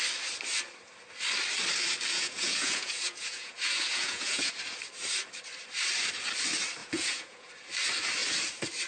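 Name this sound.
snow shovel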